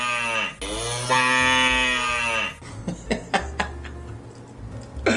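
A cow mooing twice in long, drawn-out calls that drop in pitch as each one ends; the first call is already under way. A few short clicks follow.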